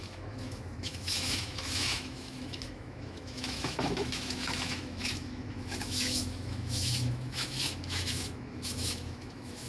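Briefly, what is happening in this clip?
Short straw hand broom sweeping a concrete floor in quick, irregular strokes, brushing debris into a plastic dustpan.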